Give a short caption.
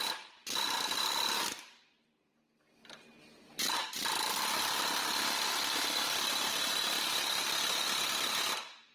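Pneumatic air hammer hammering worn rubber upper control arm bushings out of the control arm.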